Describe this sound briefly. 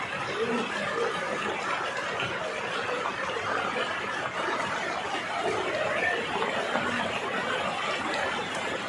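Steady rushing noise of floodwater flowing through a street, with faint indistinct voices.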